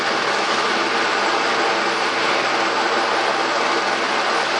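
Helicopter's turbine engine running steadily on the ground, still warming up before takeoff: a loud, even rushing noise with a steady low hum that does not change.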